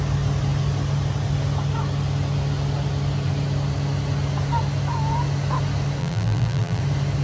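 A steady low machine hum, with one brief soft chicken call about four and a half seconds in.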